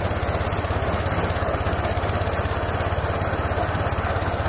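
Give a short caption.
A small engine running steadily.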